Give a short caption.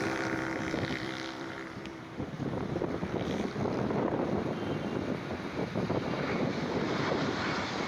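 Airbus A320-232 airliner with IAE V2500 turbofan engines on final approach, a steady roar of jet noise that builds as it comes in low overhead.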